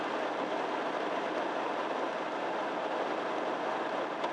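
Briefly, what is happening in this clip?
Steady road noise heard inside a moving car with a 1.9 diesel engine: tyres on wet tarmac and the engine running at an even cruise, with no change in pace.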